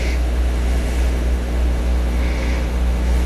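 Steady low electrical hum in a quiet room, with a couple of faint brief squeaks.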